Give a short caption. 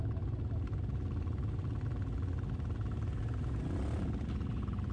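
Can-Am ATV engine running at low revs among several other idling ATV engines: a steady low rumble with a fast, even pulsing beat.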